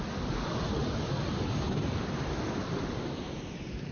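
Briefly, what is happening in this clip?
Small waves washing onto a pebble beach.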